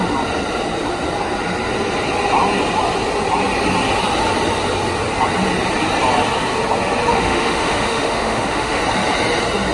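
Thunderbird limited express electric train accelerating out of the station as its cars pass close by: a steady running noise of wheels on rails and the train's running gear.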